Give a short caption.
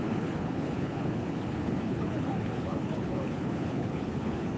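Water spilling over a concrete dam spillway, a loud steady rush of falling water.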